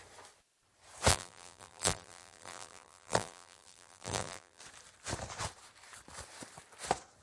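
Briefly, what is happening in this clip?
Leather tobacco pouch handled and tossed about.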